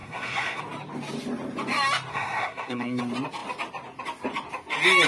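Chickens clucking in short, scattered calls, with a louder call near the end.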